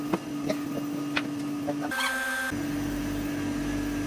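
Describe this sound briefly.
Electric dog grooming clippers running with a steady hum as they trim a poodle's coat.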